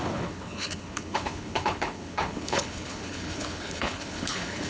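Metal spoon and butter knife clicking and scraping irregularly against a ceramic mixing bowl as hush puppy batter is scooped out, over a faint steady sizzle of hot oil frying.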